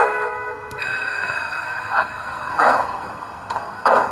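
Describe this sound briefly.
Model steam locomotive's Tsunami 2 sound decoder playing a chime steam whistle through its onboard speaker: a short blast.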